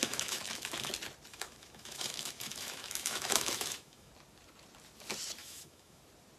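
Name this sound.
plastic packaging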